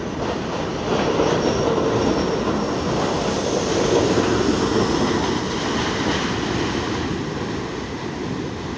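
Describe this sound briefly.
An R42 subway train running through an elevated station without stopping.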